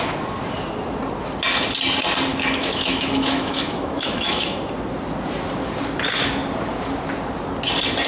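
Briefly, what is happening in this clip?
Engine crankshaft main bearing caps and their bolts being pulled off the block and set down by hand: metal clinks and clatter in irregular bursts.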